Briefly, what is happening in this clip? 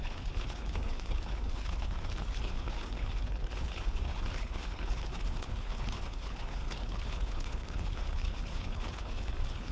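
Heavy rain hitting the windshield and roof, heard from inside the cabin of a 2010 Toyota Camry at highway speed, over a steady low rumble of tyres on wet pavement.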